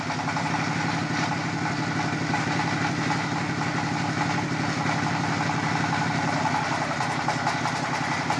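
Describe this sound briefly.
Small stationary engine running steadily, belt-driving a band sawmill as a log is sawn.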